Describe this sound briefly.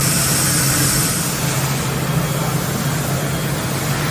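Mori Seiki NT1000SZM mill-turn centre running, a steady low machine hum.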